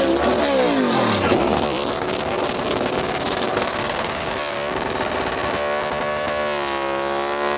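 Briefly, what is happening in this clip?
NASCAR Cup Series stock car's V8 engine revving hard through a burnout, its pitch swooping up and down again and again as the rear tyres spin and smoke.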